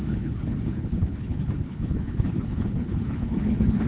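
Moving passenger train heard from aboard: a steady, dense rumble of the wheels running on the rails, with a few faint knocks.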